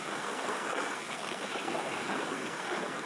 Lapping waves of the sea, Russia, The White Sea. - Lapping waves of the sea
Lapping waves of the sea.
Легкий плеск волн.